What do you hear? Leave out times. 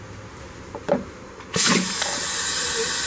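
Piston filler dispensing a 12 oz fill of water into a plastic measuring jug.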